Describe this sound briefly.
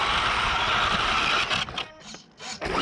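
Onboard sound of an RC buggy driving over paving: a steady motor and gear whine mixed with tyre noise and chassis rattle.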